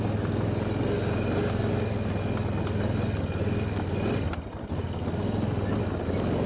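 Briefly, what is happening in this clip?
Honda Rincon ATV's single-cylinder engine running steadily as the quad is ridden over a rocky trail. The loudness dips briefly a few times.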